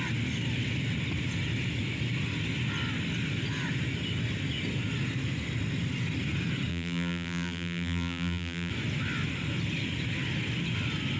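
Outdoor evening ambience: crows cawing now and then over a steady low rumble and hiss.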